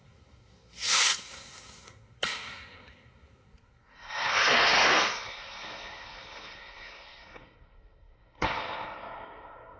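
Texas Pop bottle rockets firing: a short whooshing launch about half a second in, then a sharp bang. A longer, louder whoosh about three and a half seconds in is followed near the end by a second sharp bang that fades away slowly.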